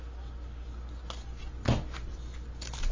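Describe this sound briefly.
A 2017 Topps WWE trading-card pack being torn open, its wrapper crinkling.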